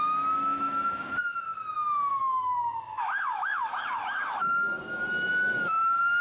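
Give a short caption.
Fire truck sirens in a run of short cuts.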